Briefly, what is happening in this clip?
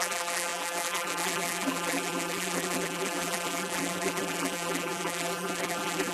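The Great Falls of the Passaic River: water pouring over the falls in a loud, steady rush that does not let up.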